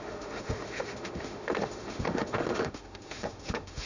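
Suzuki Forenza's plastic fuse-panel cover being fitted back into the dashboard side: a run of sharp plastic clicks and knocks about halfway through, with a few more near the end.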